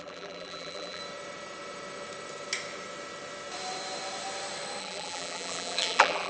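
Belt conveyor motor starting up and running as a pallet travels along the conveyor, with a faint whine, then a sharp knock as the pallet reaches its end stop. A small click comes about two and a half seconds in, before the belt starts.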